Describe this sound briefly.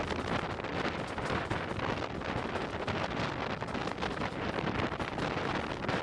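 Steady wind buffeting the microphone held out of the window of a moving train, a loud rush that leaves little of the steam locomotive to be heard.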